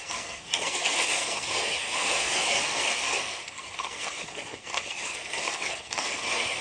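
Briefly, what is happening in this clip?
Skis sliding and scraping over snow during a downhill run.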